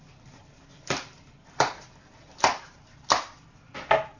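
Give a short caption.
Trading-card packaging and a hard plastic card holder being handled and set down on a glass counter: about a dozen sharp, irregular clicks and knocks.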